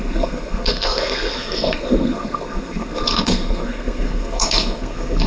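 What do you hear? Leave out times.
Computer keyboard and mouse clicks.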